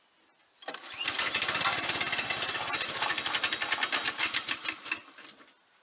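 Go-kart's small single-cylinder engine starts about half a second in, runs with a rapid firing beat for about four seconds, then fades out and dies. This fits the engine's known trouble staying running.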